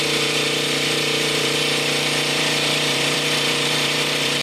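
Connecting-rod honing machine running steadily, its mandrel spinning as a resized rod's big-end bore is honed round to size. The sound cuts off suddenly near the end.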